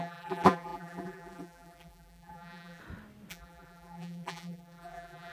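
Wire being cut with the SOG PowerPlay multi-tool's plier-head wire cutters: two sharp snaps about half a second apart, followed by a few fainter clicks of the tool being handled.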